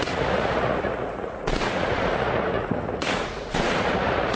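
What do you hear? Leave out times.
An 18-shot fan-shaped salute firework battery firing: sharp bangs follow one another in quick succession with no pause between them.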